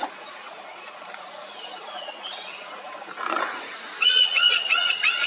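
Rufous woodpecker calling: a quick run of about five loud, evenly spaced notes, starting a little past the middle.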